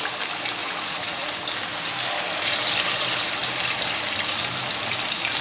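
Green-masala-marinated fish pieces frying in hot oil in a wok, a steady crackling sizzle as more pieces go into the oil.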